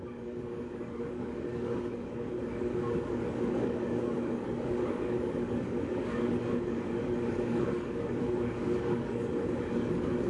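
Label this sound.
freight train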